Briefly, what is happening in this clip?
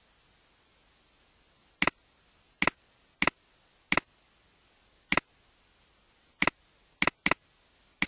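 Computer mouse clicks: about nineteen short, sharp single clicks at irregular intervals, a few in quick pairs, with dead silence between them.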